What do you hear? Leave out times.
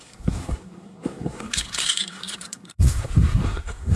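Footsteps in crusted snow with conifer branches and twigs scraping and snapping against clothing: a dense run of irregular crackles and snaps.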